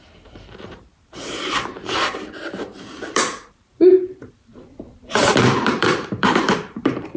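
Scissor blade used as a pen, scratching across paper in two spells of strokes, with a few sharp clicks and taps of the metal.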